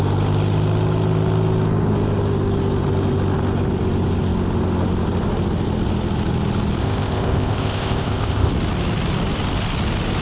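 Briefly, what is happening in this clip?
Light single-engine airplane's engine and propeller droning, with wind rushing over the microphone on the approach to land.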